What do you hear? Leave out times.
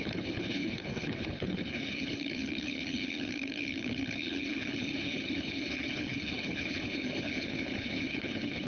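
Mountain bike riding along a dirt singletrack, heard from a bike-mounted action camera: a steady rumble and rattle of tyres and frame over the trail, with wind on the microphone, a steady high whir and scattered small clicks from roots and stones.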